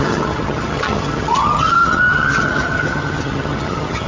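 A siren wail: one tone that rises about one and a half seconds in, holds for around two seconds, then fades.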